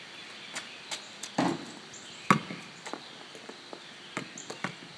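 A basketball bouncing on asphalt, a handful of separate knocks at uneven spacing; the loudest comes about two and a half seconds in.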